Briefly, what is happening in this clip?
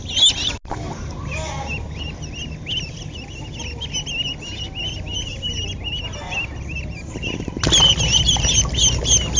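Ducklings peeping.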